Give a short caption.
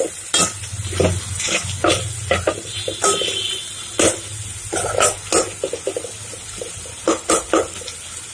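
A steel spoon scraping and clinking against an aluminium pot as a tomato-onion masala with spice powders is stirred and fried, over a light sizzle.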